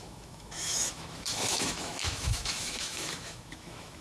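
Tracing paper rustling and a long wooden ruler scraping and sliding across it as the ruler is shifted on a cutting mat, in several short bursts, with a soft thump about two and a half seconds in.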